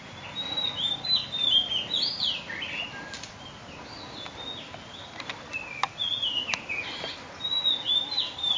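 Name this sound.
bird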